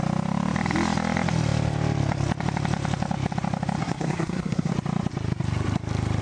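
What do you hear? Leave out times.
Dirt bike engine running under way on a rough trail, the revs rising and falling with the throttle. Constant buffeting and rattling runs underneath.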